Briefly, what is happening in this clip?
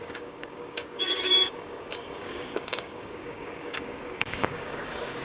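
Small clicks and knocks of a plastic table fan's base and screws being handled and fitted.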